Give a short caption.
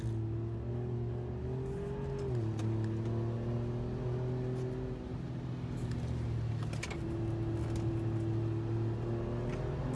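Alfa Romeo Giulia Quadrifoglio's twin-turbo 2.9-litre V6, heard from inside the cabin while driven hard on track.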